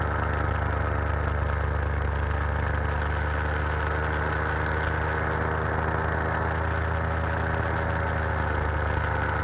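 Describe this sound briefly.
Paramotor engine and propeller running steadily in flight, loud and close.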